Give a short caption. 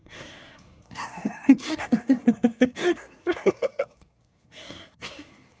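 Repeated bouts of human laughter: quick pulsed 'ha-ha' bursts that come in a dozen or so short runs with brief pauses between.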